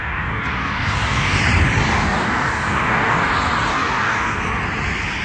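A vehicle passing by: a rushing noise with no clear pitch that swells to its loudest about one and a half seconds in, then slowly fades.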